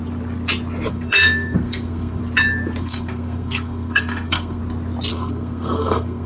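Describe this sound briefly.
Close-miked eating of boiled chicken on the bone and rice by hand: many short wet smacks and clicks of chewing and lip smacking, with occasional light knocks of fingers and food on plates and glass bowls, over a steady low hum.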